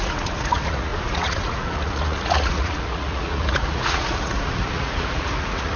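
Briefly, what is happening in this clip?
Shallow river water running over stones, with a low wind rumble on the microphone. Scattered short splashes and knocks as a hand scoop net is dipped and dragged through the water.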